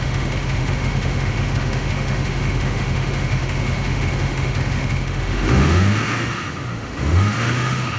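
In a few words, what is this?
diesel engine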